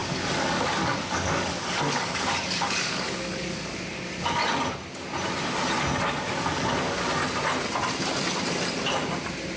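Kobelco hydraulic excavator's diesel engine running steadily while its steel bucket digs into broken stone, rocks clattering, scraping and cracking against the bucket and each other, with a brief lull about halfway.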